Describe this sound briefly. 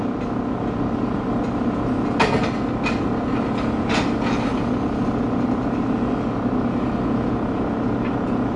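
Pancake batter being beaten in a bowl.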